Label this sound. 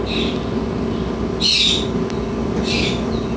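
animal call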